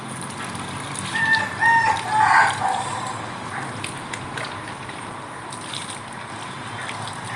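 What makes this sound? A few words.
rooster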